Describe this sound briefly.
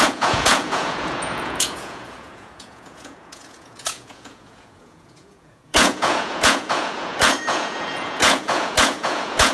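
Handgun shots fired during a practical shooting course of fire.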